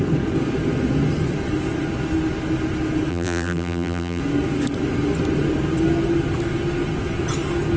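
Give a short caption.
Cabin noise of a Boeing 777 taxiing: a steady engine hum over a low rumble.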